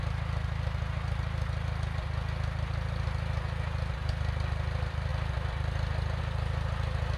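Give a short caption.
An engine idling steadily, an even low running sound that stays the same throughout.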